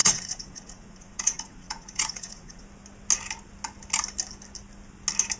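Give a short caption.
Light clicks at irregular intervals from a homemade Hipp toggle pendulum movement, the toggle ticking over the dog as the pendulum swings.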